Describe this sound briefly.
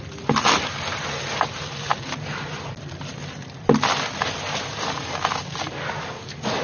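Wet, gritty charcoal-sand crumbles scooped by hand, squeezed and poured back into a plastic tub of water, with a continuous sloshing, crumbling noise.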